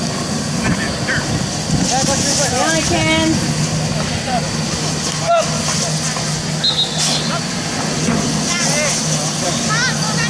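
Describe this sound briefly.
Open-air soccer match sound: distant, unclear shouts from players and coaches across the field, with a few sharp knocks.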